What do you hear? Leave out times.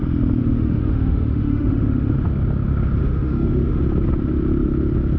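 Dual-sport motorcycle engine running under way.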